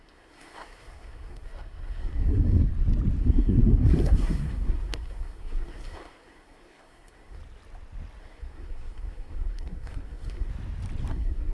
Most Kolejowy, Nadbrzeżna, Gorzów Wielkopolski, Polska - North riverside of Warta under the railway bride.
North riverside of Warta under the railway bride. The recording comes from a sound walk around the railway locations. Sound captured with ZOOM H1.